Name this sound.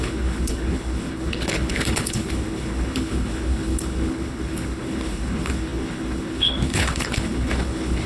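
handling noise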